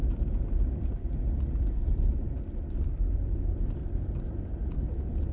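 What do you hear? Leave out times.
Low cabin rumble of a car's engine and tyres as it drives slowly over a rough dirt road, with faint voice sounds now and then.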